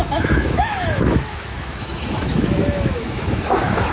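Hot tub water churning and bubbling from the jets, with water being splashed by hand.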